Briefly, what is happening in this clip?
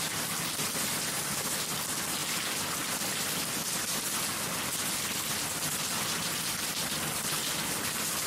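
Soft, steady rain falling, with scattered single drops ticking through it.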